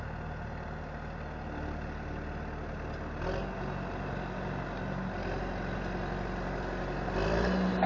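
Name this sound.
backhoe engine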